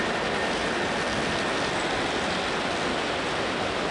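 Steady background hubbub of a large indoor velodrome hall: an even rush of reverberant ambient noise with spectators in the stands, and no distinct event standing out.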